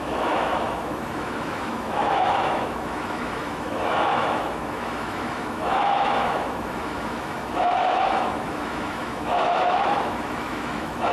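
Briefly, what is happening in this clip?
A large latex balloon being blown up by mouth to pop it.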